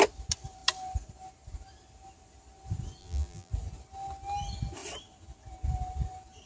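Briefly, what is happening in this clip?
Minelab GPZ 7000 metal detector's steady threshold hum, wavering in pitch a few times as a target responds while a handful of soil is checked over the coil. Low bumps and rustles of the soil being handled come and go.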